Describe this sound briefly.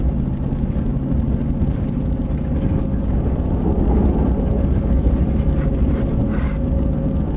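A 2005 Nissan Titan's 5.6-litre V8, heard from inside the cab, idles low.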